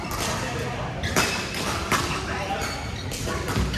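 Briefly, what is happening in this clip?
Badminton rackets striking a shuttlecock in a rally: a string of sharp hits.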